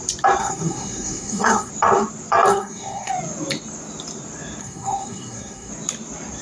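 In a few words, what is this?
plate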